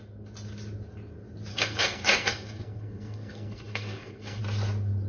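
A paper envelope being opened and the greeting card pulled out: a few short bursts of rustling, tearing paper, the loudest about two seconds in. A steady low hum runs underneath.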